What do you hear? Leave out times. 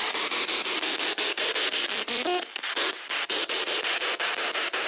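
Spirit Box radio scanner played loud through a JBL portable speaker, sweeping rapidly through radio stations: dense hiss and static chopped into quick fragments.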